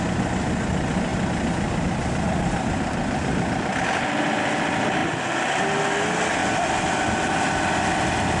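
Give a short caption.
Diesel engines of Kubota rice combine harvesters running steadily.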